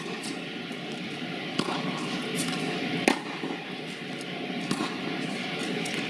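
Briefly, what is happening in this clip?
Tennis balls being hit with a racket during a rally: about six sharp pops of racket strikes and ball bounces, spaced irregularly, over a steady faint hiss of room ambience.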